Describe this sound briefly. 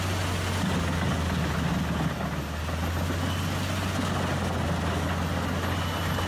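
Doppstadt DH 812 Q wood chipper and the tractor driving it, running under load with a heavy, steady drone that wavers in pitch.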